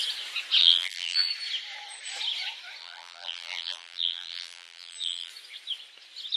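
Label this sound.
pouring water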